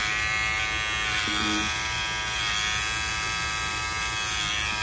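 Purrrl pet clipper buzzing steadily as it shaves the hair from between a small dog's paw pads.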